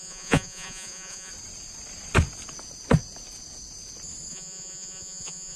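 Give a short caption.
Forest insects chirring steadily on a high pitch, the chorus jumping abruptly to a different pitch several times.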